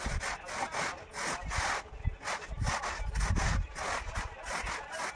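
A metal screed bar sawed back and forth across a semi-dry sand-and-cement floor bed to level it. It makes a rhythmic rasping scrape at about two strokes a second.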